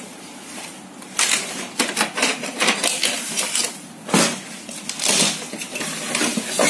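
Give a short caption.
Irregular clicks, taps and light rattles of plastic and sheet-metal LED TV panel parts being handled during a teardown, around the T-con board and the panel's bottom frame strip.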